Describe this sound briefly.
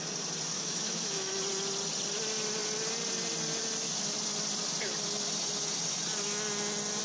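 Honey bees buzzing around an open hive, over a steady hiss.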